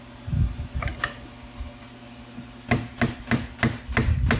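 A hand hammer tapping on a screwdriver: a couple of single knocks, then from about three seconds in a run of six quick strikes, about three a second. It is working a locking ring around into its groove on a car lift's hydraulic cylinder.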